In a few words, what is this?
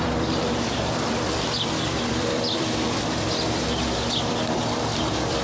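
bird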